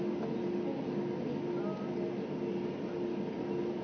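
Steady cabin noise inside an Airbus A321 taxiing to the gate: an even rumble and hiss with a constant hum from the idling engines and the air conditioning.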